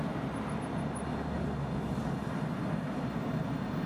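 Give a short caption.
Alstom Citadis 402 low-floor trams running on their rails.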